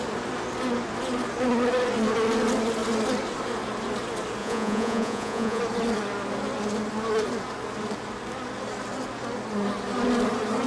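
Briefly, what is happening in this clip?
Honey bees buzzing at the hive: a continuous wavering hum that swells and dips in loudness.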